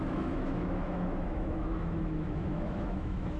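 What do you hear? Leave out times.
Car engine running steadily while driving, a continuous drone with small shifts in pitch, likely the SRT Hellcat's supercharged V8.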